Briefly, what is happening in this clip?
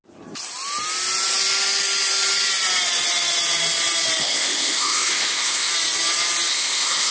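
A cordless drill spinning a small grinding bit against a brass knife-handle fitting, with a few sharp knocks.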